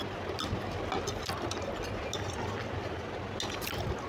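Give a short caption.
Close-up eating of Maggi instant noodles.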